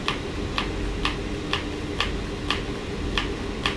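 Repeated light clicks, about two a second, from a VR motion controller's button as the avatar-scale up arrow is pressed again and again, each press raising the scale a step.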